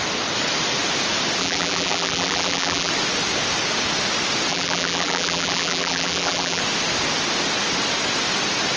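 Strong wind blowing, heard as a steady rushing noise with an uneven low rumble of wind on the microphone.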